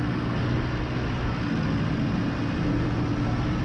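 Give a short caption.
Claas Arion 530 tractor's diesel engine running steadily as the tractor drives along the road, a loud, even drone with a low hum.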